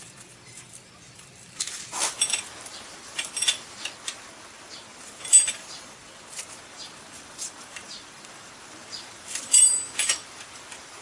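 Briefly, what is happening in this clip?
Irregular metal-on-metal clinks and clicks of a hand tool on the cylinder head of a Honda CB750 Four engine as parts are tightened lightly by hand after a tappet check.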